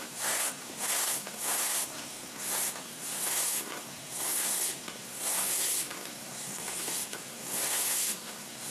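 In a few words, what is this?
airbrush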